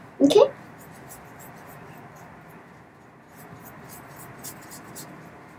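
Fine paintbrushes stroking paint onto a statue: faint, soft, scratchy brushing with scattered light ticks.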